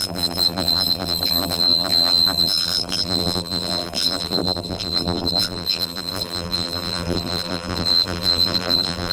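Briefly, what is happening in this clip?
A Case 9030 crawler excavator running on its Cummins 6T-590 5.9 L six-cylinder turbo diesel while it moves. Its steel track undercarriage squeals with long high-pitched tones and clanks throughout.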